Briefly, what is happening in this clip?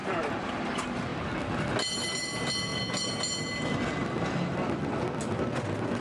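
San Francisco cable car running along its rails, a steady noisy rumble with many small clicks and knocks.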